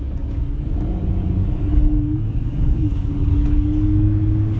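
Van engine and road rumble heard from inside the cab while driving slowly, the engine hum dropping in pitch about two and a half seconds in and then rising slowly.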